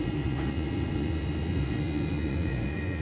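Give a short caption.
Boeing 737-800 cabin noise heard beside the wing during the climb after takeoff: a steady, loud rumble from the CFM56-7B turbofan engines and airflow.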